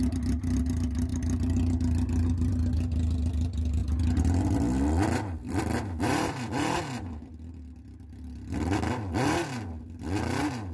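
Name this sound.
motorcycle engine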